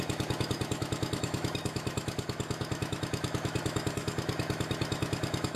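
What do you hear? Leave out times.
1978 John Deere 312 garden tractor's engine running with the transmission in neutral.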